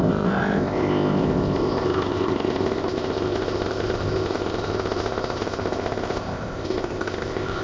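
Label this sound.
motorcycle engine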